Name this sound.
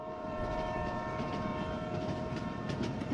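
train horn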